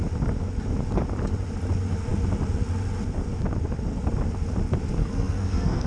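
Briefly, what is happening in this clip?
Steady rumble of road-bike tyres on pavement with wind buffeting the camera's microphone while riding at speed.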